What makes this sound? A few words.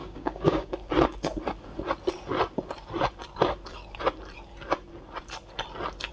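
ice chewing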